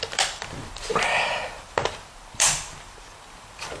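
Hard plastic parts of a toy playset tower being handled and pushed together: a brief rustle and three sharp plastic clicks, the loudest about two and a half seconds in, as a section snaps into place.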